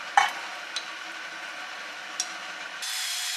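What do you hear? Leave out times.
Food sizzling in oil in an enameled cast-iron pot, a steady frying hiss that changes in loudness a few times, with a few sharp clicks of utensils.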